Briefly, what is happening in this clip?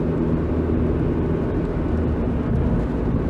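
Car driving at speed, heard from inside the cabin: a steady engine drone with tyre and road rumble.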